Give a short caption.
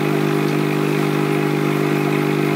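Aquarium pump running with a steady low electrical hum.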